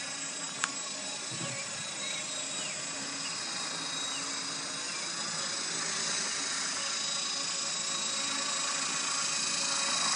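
E-flite Blade 400 electric RC helicopter in flight: a steady high-pitched whine from its brushless motor and rotor, growing louder over the last few seconds as it comes closer. A single sharp click about half a second in.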